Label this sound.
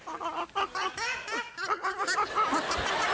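laughter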